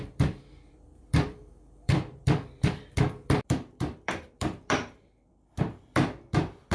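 Pestle pounding ginger and garlic in a mortar: a run of sharp knocks, about three a second, with two short pauses, about half a second in and about four and a half seconds in.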